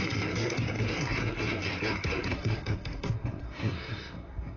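Handling noise from a Wiregear sight pusher tool being fitted together: rapid small clicks, taps and rubbing of metal parts on a cloth, busiest in the first three seconds, then thinning out.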